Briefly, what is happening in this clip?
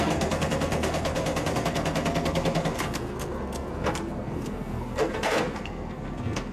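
Construction-site machinery and trucks: diesel engines of the trucks and a backhoe loader running.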